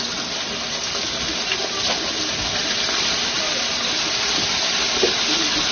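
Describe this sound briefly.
Flour-dredged shrimp frying in a pan of hot oil: a steady sizzle that grows gradually louder as more shrimp are dropped in.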